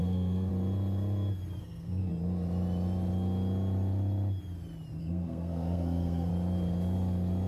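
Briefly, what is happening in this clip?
Cummins L10 diesel in an International truck pulling through the gears of its 13-speed transmission, heard from inside the cab. The engine note drops out briefly at each of about six shifts and picks up again, with a high whine that sags at each shift and climbs back as the engine pulls.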